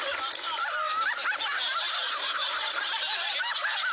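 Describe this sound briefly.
A group of people laughing and chattering over one another.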